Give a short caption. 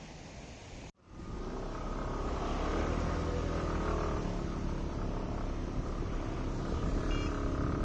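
A motor vehicle travelling, a steady engine and road rumble under a haze of noise.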